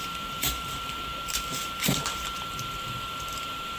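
A disposable lighter being struck, giving a few sharp clicks in the first half, over a faint steady high tone.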